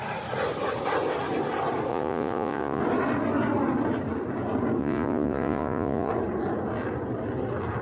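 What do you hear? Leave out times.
Mikoyan MiG-29 twin-jet fighter taking off and climbing away, its jet engines making a loud roar.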